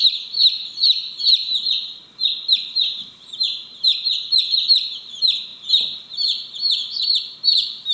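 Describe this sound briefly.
A brood of Light Brahma chicks peeping continuously, a dense chorus of short, high, downward-sliding cheeps.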